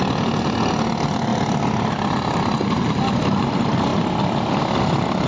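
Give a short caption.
Several Briggs & Stratton Animal four-stroke kart engines running as a pack of racing karts laps the track: a steady, loud engine drone with no breaks.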